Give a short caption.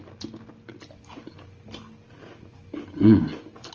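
Crunchy spicy chips being bitten and chewed close to the microphone: irregular crisp crunches.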